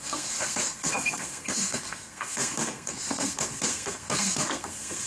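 Boxing gloves punching a duct-taped heavy bag in a fast flurry of sharp thuds, about three to four a second, stopping about four and a half seconds in.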